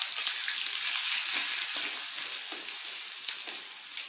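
Chopped onions sizzling and crackling in hot oil in a pot, stirred with a spatula; the sizzle eases a little toward the end.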